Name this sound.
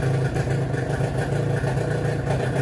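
outboard motor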